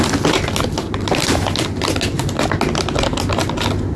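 Crinkly foil mystery-bag packaging being handled and squeezed in the hands, giving quick, irregular crackles.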